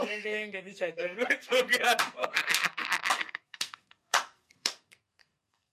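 A man speaks and then breaks into loud, hearty laughter with another man. Three sharp hand slaps follow, about half a second apart, a little under four seconds in.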